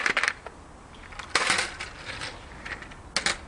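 Skateboard clattering on a tarmac street as it is set down and stepped on. There is a quick run of hard knocks at the start, a louder clatter just under one and a half seconds in, and a few more knocks near the end.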